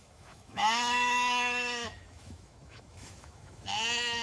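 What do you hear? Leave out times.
Zwartbles sheep bleating.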